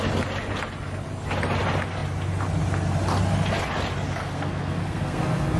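Heavy construction machinery engine running steadily with a low hum, with a few brief knocks over it.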